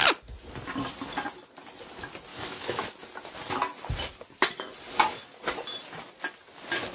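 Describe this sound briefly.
Close handling noise: irregular rustling, crinkling and sharp clicks as a body and hands move right against the microphone, with plastic candy packaging being handled.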